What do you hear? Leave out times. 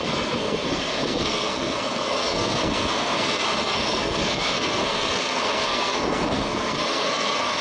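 Airbus A350's Rolls-Royce Trent XWB turbofans running at taxi power, a steady jet whine and rush that slowly grows louder as the airliner approaches.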